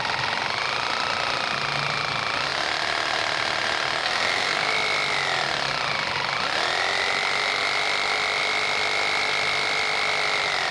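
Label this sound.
jigsaw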